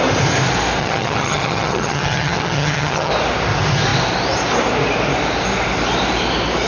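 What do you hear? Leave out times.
Several 1/10-scale electric RC touring cars with 17.5-turn brushless motors running laps, their motors whining in short sweeps that rise and fall as the cars accelerate and brake through the corners, several overlapping at once.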